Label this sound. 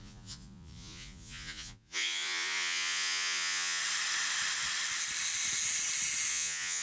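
angle grinder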